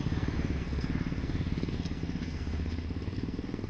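A motor vehicle's engine running steadily nearby, with a fast, even pulse.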